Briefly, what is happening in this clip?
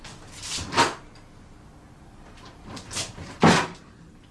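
A wooden kitchen drawer being yanked and rattled as it sticks.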